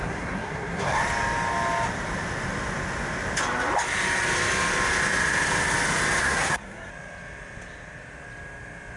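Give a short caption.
Rooftop central air-conditioning machinery (compressor and condenser units) running with a steady, loud rumble.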